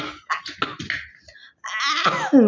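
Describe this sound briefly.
A woman coughing deliberately in repeated loud bouts, several trailing off in a falling vocal tone.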